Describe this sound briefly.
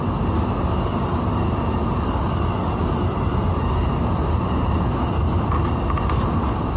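A steady mechanical rumble with a few sharp metallic clicks and knocks as a shaft and bearing are fitted by hand into a gearbox housing.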